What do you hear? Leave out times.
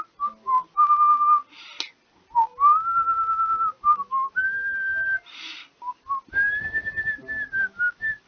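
A person whistling a slow tune, one clear note at a time, held notes stepping up and down, with short breaths between phrases.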